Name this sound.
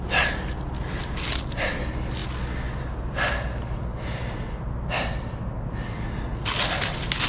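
breathing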